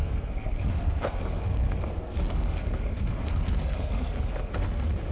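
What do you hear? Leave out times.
Loud, steady low rumble of gymnasium room noise picked up by the camcorder.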